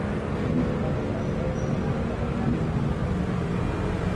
Μιχαήλ Καραολή, Ξάνθη, Ελλάδα - Mpaltatzi Square/ Πλατεία Μπαλτατζή 12:45
Medium traffic, people passing by.
Περιφέρεια Ανατολικής Μακεδονίας και Θράκης, Αποκεντρωμένη Διοίκηση Μακεδονίας - Θράκης, 12 May 2020